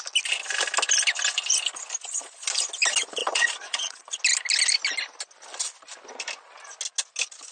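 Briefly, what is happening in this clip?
Light knocks, clicks and scrapes of wooden panels and cardboard posts being handled and fitted together while a cat tree is assembled.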